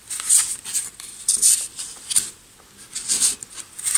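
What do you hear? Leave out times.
Tarot cards being shuffled and handled: repeated short papery snaps and rustles of the deck in the hands.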